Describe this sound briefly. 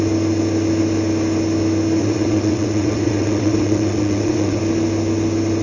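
Steady electrical hum with one unchanging tone, picked up inside the RC truck's body; it does not change as the truck drives.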